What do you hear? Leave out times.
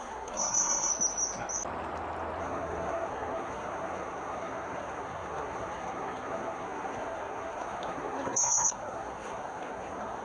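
Common kingfisher giving high, shrill piping calls: a few short notes.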